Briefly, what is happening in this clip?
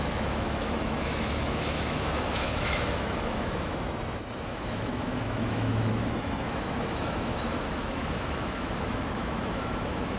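Busy street traffic: cars, buses and trucks passing in a steady wash of engine and tyre noise.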